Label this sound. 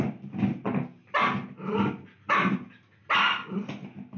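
dog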